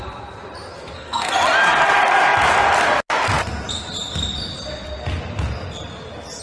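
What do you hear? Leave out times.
Sound of a youth basketball game in a large echoing gym: a ball bouncing on the court, with players and spectators shouting.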